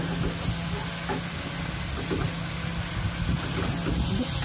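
A steady hiss with a faint low hum underneath and a few light knocks; the hiss grows a little brighter near the end.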